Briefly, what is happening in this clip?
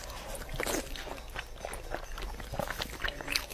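Close-miked biting and chewing of braised pork knuckle: irregular mouth smacks and clicks.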